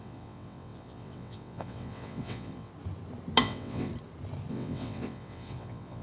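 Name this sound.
spoon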